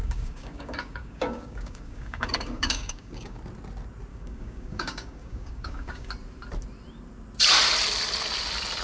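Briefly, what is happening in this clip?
Light clinks and taps of kitchen utensils against bowls and a wok.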